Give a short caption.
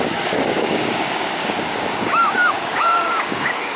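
Ocean surf washing in over a sand beach, a steady hiss of breaking waves.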